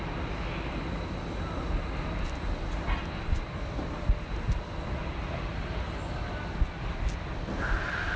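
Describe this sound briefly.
Factory machinery noise.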